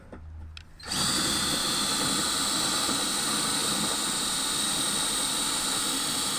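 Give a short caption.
Cordless drill boring holes through steel angle-iron coping.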